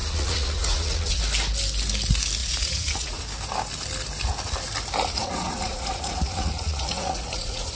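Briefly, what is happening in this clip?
Water spraying from a garden hose onto potted plants and paving: a steady spray and splash.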